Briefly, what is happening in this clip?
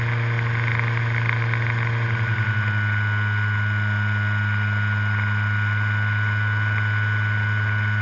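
Onboard sound of a Multiplex Mentor RC airplane's electric motor and propeller, a steady droning hum in flight.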